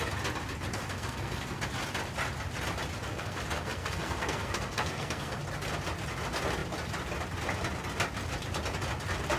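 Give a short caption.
Steady rain pattering on a metal gazebo roof.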